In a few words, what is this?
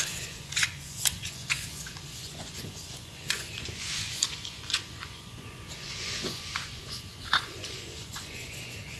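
cat playing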